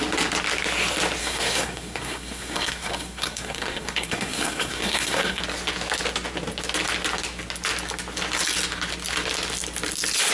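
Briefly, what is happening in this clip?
Plastic wrapper of a sterile Foley catheter kit crinkling as it is opened and pulled off the tray.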